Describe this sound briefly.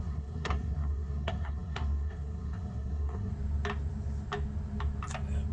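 Irregular metallic clicks and taps from a hand wrench as the anode rod is turned into the water heater tank by hand. The clicks sound over a steady low hum.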